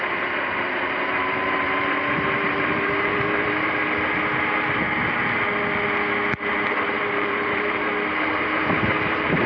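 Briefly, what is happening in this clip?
Sur-Ron X electric dirt bike riding on a wet road: the motor and drivetrain whine climbs and falls in pitch with speed, over a steady hiss of tyres on wet tarmac and wind on the microphone.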